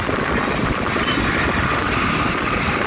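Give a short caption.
Steady road and traffic noise heard from a moving vehicle, with wind buffeting the microphone.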